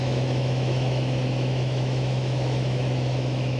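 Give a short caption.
Piston engine of a single-engine high-wing light aircraft, heard from inside the cabin, running at takeoff power as the plane rolls down a grass strip and climbs out.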